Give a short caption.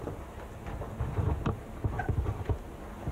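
Irregular light knocks, clicks and low thumps from the person holding a 360 camera on a selfie stick: handling of the stick and scuffing on the rock close to the camera.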